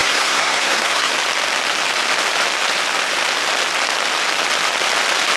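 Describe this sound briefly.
Steady rain falling on a tent's fabric, an even, dense hiss of drops that holds the same level throughout.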